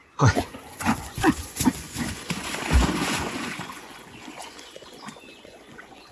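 A dog giving several short, sharp yelps of excitement in the first two seconds, then a thump and a spell of splashing as it goes into the water and starts swimming.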